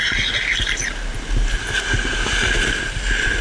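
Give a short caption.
Snowboard sliding and scraping over packed snow on a descent, with a steady low rumble and scattered small knocks.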